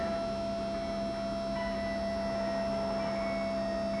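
Electric tailgate lift of a Baiyi-L8 mini garbage truck running as its platform raises two wheelie bins: a steady motor hum with a held whine above it.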